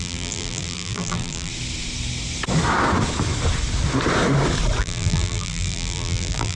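Water splashing around a kayak in a shallow river: two louder splashes about two and a half and four seconds in, with a few light knocks.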